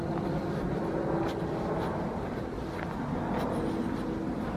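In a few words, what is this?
footsteps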